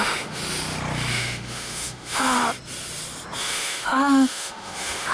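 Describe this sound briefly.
A young woman sobbing.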